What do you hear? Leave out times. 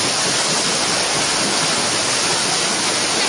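Waterfall rushing steadily, a continuous hiss of falling water, with faint voices in the background.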